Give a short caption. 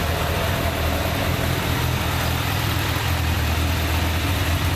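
Suzuki Bandit 1200's air/oil-cooled inline four-cylinder engine idling steadily.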